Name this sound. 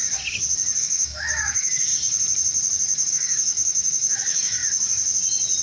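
insect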